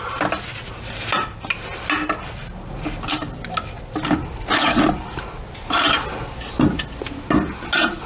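Irregular metal clinks and knocks as a steel ball-peen hammer head is handled and set into the jaws of a cast-iron bench vise.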